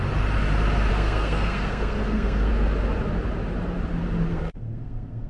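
Urban traffic noise: a steady low rumble of passing vehicles with road hiss, swelling slightly through the middle. It cuts off abruptly about four and a half seconds in, leaving a quieter low hum.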